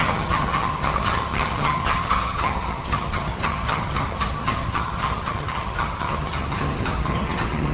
Gasse, Salzburg, Österreich - Pferdekutsche
Das Quietschen kommt von der Bremse der Kutsche.